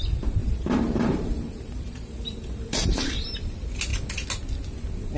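A single sharp air rifle shot cracks about two and a half seconds in, followed about a second later by a few lighter clicks. Low wind rumble on the microphone throughout.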